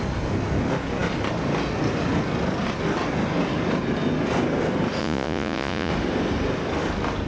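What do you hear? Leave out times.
Class 107 diesel multiple unit running past close by: a steady rumble of the train, with faint clicks of wheels over rail joints.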